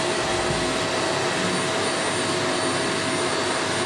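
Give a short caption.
Vacuum cleaner running steadily with a high whine as its hose nozzle is drawn over a cat's fur.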